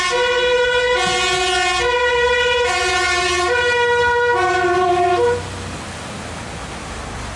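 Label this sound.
siren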